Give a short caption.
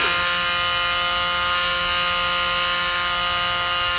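Small handheld black pen-style electric nail drill (e-file) motor whining.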